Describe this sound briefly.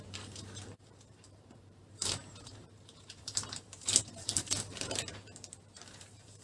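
Plastic food wrap crinkling and rustling in several short spells as hands press and roll minced meat inside it on a wooden board and peel it off.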